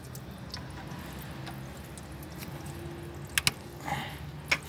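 Screwdriver tip clicking against a metal hose clamp: a quick pair of clicks about three and a half seconds in and another a second later, over a low steady hum.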